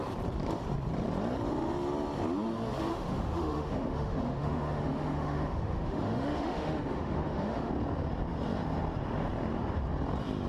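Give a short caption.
Dirt bike engine heard close up, revving hard and shifting up through the gears, its pitch climbing and dropping with each shift, with other motocross bikes running close by.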